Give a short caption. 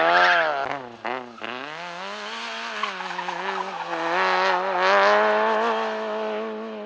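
Slalom car's engine revving hard and dropping off again and again as it is driven through the cones, with tyre squeal.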